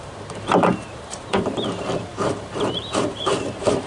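Hand screwdriver driving a screw into a plastic mounting clip on a hood deflector: a knock and a sharp click, then short rubbing turns about three a second in the second half. A small bird chirps now and then behind it.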